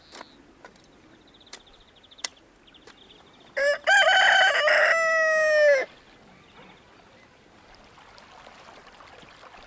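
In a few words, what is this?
rooster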